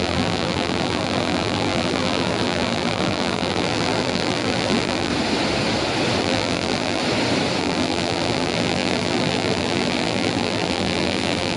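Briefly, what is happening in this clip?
Shallow stream rushing and splashing over a stone-and-concrete channel bed in white water: a steady, even rush.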